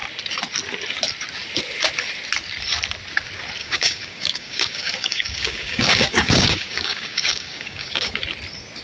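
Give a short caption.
Footsteps crunching through dry leaf litter and twigs on a forest trail: irregular crackles and snaps over a steady high hiss.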